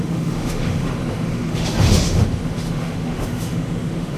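Duewag R1.1 low-floor tram heard from inside the passenger compartment, with a steady drive hum. About two seconds in comes a brief louder clatter with a hiss.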